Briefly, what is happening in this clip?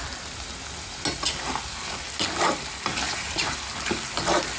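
A spoon scraping and clinking in a pan as chicken masala gravy is stirred, over a steady sizzle of frying. The scrapes and clicks come irregularly.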